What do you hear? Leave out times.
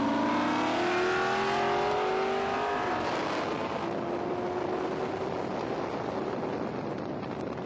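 Corvette Z06 V8 accelerating hard through the gears. The engine note climbs in pitch several times and drops back at each shift.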